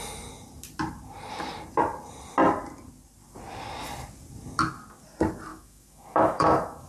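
Statue parts being handled and set down on a table: about ten light knocks and clicks at irregular intervals, with soft rustling between them.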